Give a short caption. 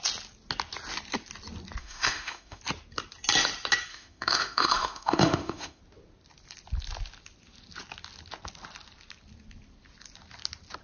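A thin plastic cup crinkling and soft modelling clay tearing as hands squeeze the clay out and pull it apart. It comes in irregular bursts of crackles and rustles, with quiet pauses between.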